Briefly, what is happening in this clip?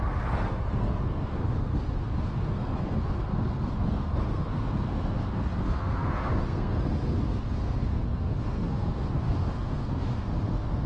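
Car driving along a road: a steady low rumble of tyres, engine and wind noise.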